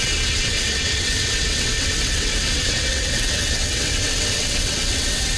Cicadas cry, Traffic Sound, Very hot weather, A small village in the evening